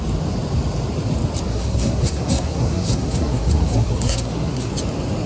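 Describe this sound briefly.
Steady low rumble of ocean surf breaking on the beach, with a few light clicks and taps scattered through it.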